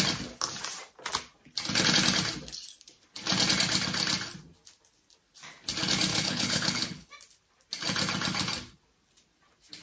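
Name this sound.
sewing machine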